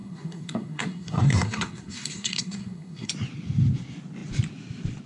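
Light metal clicks and rattles from a hand torque tool working a roof-rack foot clip, with one heavy thump about one and a half seconds in and a few softer knocks later.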